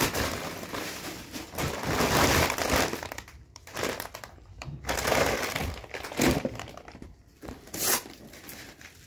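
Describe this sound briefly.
Gift wrapping being crinkled and torn open as a present is unwrapped.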